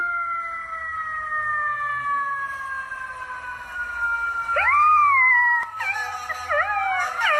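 A long, steady tone slowly falling in pitch, which the puppy answers: a golden retriever puppy gives one rising-and-falling howl about five seconds in, then wavering, warbling howls near the end.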